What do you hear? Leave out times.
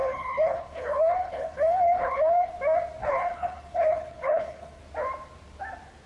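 Rabbit-hunting dogs baying on the trail of a rabbit.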